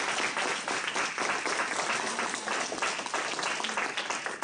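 Small audience applauding: many hands clapping close together. It dies away at the end.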